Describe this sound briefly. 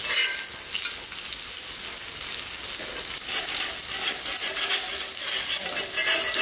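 Salmon fillets sizzling steadily on a hot griddle plate and ribbed grill pan.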